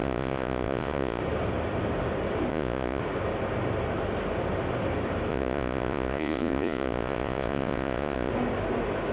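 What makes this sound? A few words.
room noise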